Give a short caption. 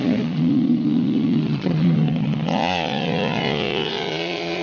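Motocross dirt bike engine revving up and down through a bermed dirt corner.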